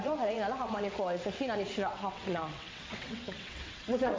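Food sizzling in a frying pan, a steady hiss, with a voice talking over it for the first three seconds or so and again near the end.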